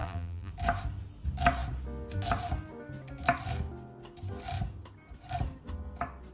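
A large kitchen knife chopping red onion on a wooden cutting board: about ten knocks of the blade through the onion onto the board, at an uneven pace.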